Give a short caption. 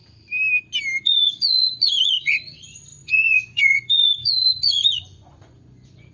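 Male Oriental magpie-robin singing.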